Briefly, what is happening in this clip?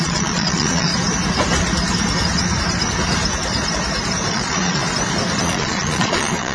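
Train running along the track.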